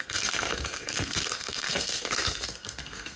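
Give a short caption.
Foil wrapper of a Pokémon card booster pack crinkling and tearing as it is handled and opened by hand, in a run of irregular rustles.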